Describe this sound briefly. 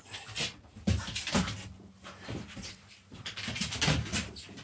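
Two young dogs play-fighting, with repeated short growls and whines and the scrabble of paws on the floor mat.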